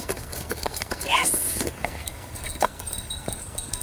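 A dog licking peanut butter from inside a plastic Baskerville-style basket muzzle: a quick, irregular run of wet licking clicks, with a short hissing noise about a second in.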